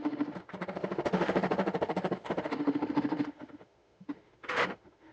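Top-loading washing machine churning a drum full of golf balls, sped up: a dense, rapid clatter of balls knocking against each other and the drum over a low motor hum. The clatter stops abruptly about three and a half seconds in, and a single short, loud burst of noise follows about a second later.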